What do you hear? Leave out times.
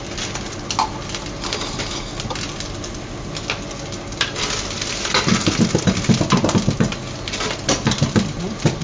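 Cooking utensils clinking, knocking and scraping against a pot and containers, on and off in several busy stretches with quieter gaps between.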